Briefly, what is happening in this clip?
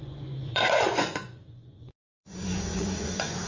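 Metal pot and lid clattering as the lid is handled and set onto the cooking pot.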